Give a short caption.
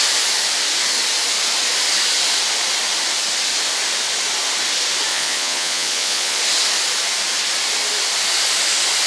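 Gravity-feed air spray gun hissing steadily as it sprays primer.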